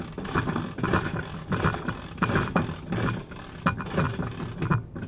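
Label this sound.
metal handling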